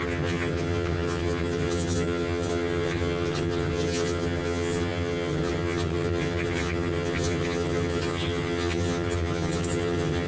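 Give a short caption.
Shih Tzu puppies mouthing and suckling close to the microphone: many small irregular wet clicks and smacks over a steady low hum.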